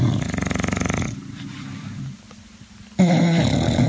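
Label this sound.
dog snoring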